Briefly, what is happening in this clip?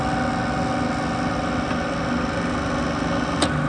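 Hydraulic power pack for a rebar coupler crimping press running steadily with a droning hum.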